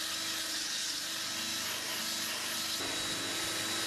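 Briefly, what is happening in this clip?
Handheld electric drill spinning a wire brush, run continuously against a truck headliner board to scrub off the old foam backing. A steady whir with a constant hum.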